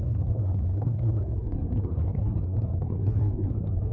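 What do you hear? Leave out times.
Steady, loud low rumble of a car's engine idling while it waits at a red light.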